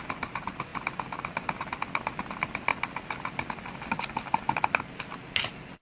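A quick run of faint small clicks, about eight a second, then a short scrape near the end: a small screwdriver turning a screw in a plastic intercom housing.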